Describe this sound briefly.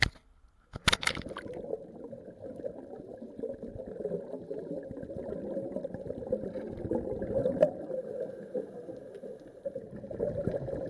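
Muffled underwater sound picked up by an action camera in a waterproof housing.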